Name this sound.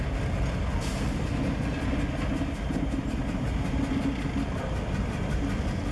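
diesel locomotive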